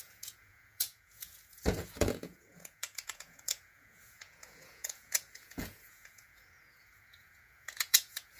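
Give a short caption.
Beyblade tops and their burst-apart plastic and metal parts being picked up out of a plastic stadium: scattered light clicks and knocks as the pieces clink together and tap the stadium floor.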